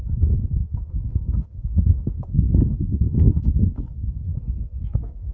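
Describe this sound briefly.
Running footsteps coming down wooden railway ties in quick, irregular thuds.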